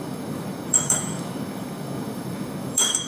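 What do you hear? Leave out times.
Metal spatula clinking against glassware as agar pieces carrying fungus are knocked off into a conical flask of culture medium.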